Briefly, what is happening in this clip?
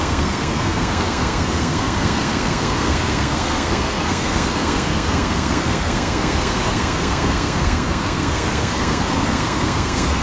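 River rapids rushing steadily over rocks, a continuous even noise.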